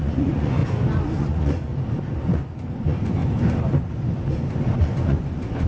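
Peak Tram funicular car running on its rails, heard from inside the car: a steady low rumble with occasional clicks from the wheels on the track.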